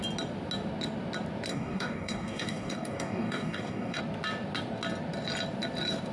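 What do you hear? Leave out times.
Slag being chipped off fresh stick-weld beads on a steel plate with a pointed chipping hammer: sharp metallic taps and clinks.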